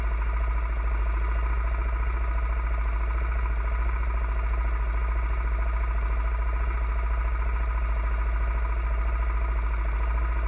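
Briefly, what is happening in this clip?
ATV engine running at a steady, unchanging pitch, with a strong constant low rumble underneath.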